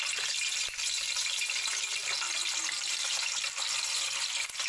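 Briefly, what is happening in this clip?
Boiled pieces of native chicken deep-frying in a pot of hot oil.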